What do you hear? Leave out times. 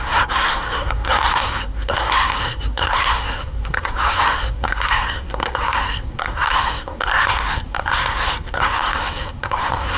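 Long fingernails scratching and tapping on a small white cardboard Apple box.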